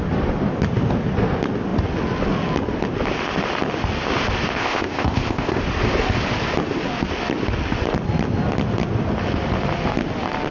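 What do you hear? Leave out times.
Fireworks display: aerial shells bursting in rapid succession, many sharp bangs close together over a steady dense din of blasts.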